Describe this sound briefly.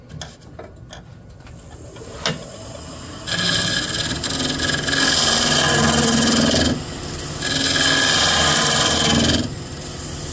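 Turning tool cutting the inside of a white pine bowl spinning on a wood lathe.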